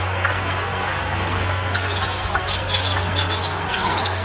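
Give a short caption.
Small birds chirping and trilling in quick high notes over a steady low hum of background noise.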